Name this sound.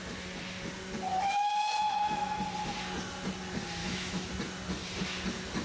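steam locomotive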